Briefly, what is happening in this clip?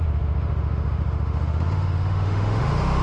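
KTM 790 Adventure R's parallel-twin engine revving up again and again as the motorcycle is ridden hard off road.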